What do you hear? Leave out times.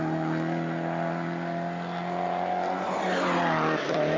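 Peugeot 308 Racing Cup's turbocharged four-cylinder engine running hard at high revs on a hillclimb.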